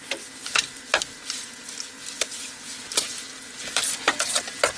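A spoon stirring a thick ricotta, egg and herb mixture in a bowl, with scattered clicks of the spoon against the bowl that come thicker in the last second or so.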